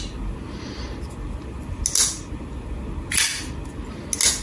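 Spyderco Shaman folding knife with micarta scales and bronze hardware, its blade flicked open and shut: four sharp metallic snaps about a second apart, two of them doubled, each with a brief ring.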